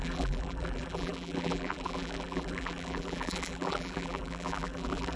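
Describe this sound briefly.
Mountain bike rolling over a dirt and rock trail: tyres crunching.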